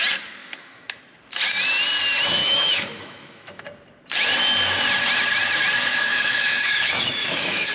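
Cordless drill boring out a bolt hole in a metal part held in a bench vise, enlarging it so the bolts will line up. It runs twice: about a second and a half near the start, then a longer run of nearly four seconds from about halfway, each time with a wavering high-pitched squeal from the bit in the metal.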